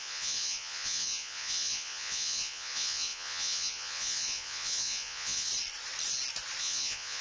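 Angle grinder with a wire wheel scouring rust and scale off a rusted leaf-spring steel blade: a hissing rasp that swells about two or three times a second as the wheel is worked back and forth along the steel.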